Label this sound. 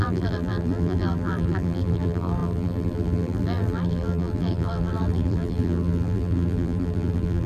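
turboprop engine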